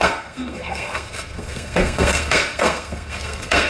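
Scissors cutting through packing tape on a cardboard box as it is opened. About five sharp cracks and snaps come one by one, with short quiet gaps between.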